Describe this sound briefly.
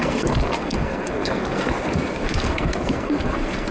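Rushing river water, with scattered small splashes and knocks close to the microphone.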